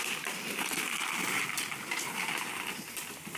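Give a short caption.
Hockey stick blade tapping and scraping an orange street hockey ball on asphalt.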